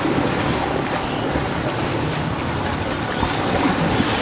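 Steady wind noise on the microphone over small waves lapping at a sandy shoreline.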